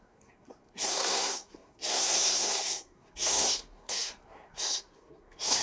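A person slurping spicy instant ramen noodles close to the microphone: a run of about seven separate slurps, the longest lasting nearly a second.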